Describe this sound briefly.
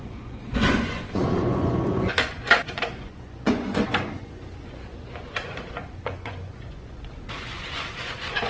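Kitchen prep sounds: food and utensils being handled.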